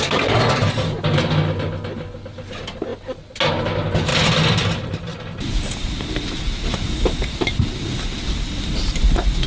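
A metal scraper scraping against the inside of a clay bread oven as flatbread is pried off its wall, in two loud rasping bursts near the start and again about three and a half seconds in. After that comes a quieter stretch with small scattered clicks.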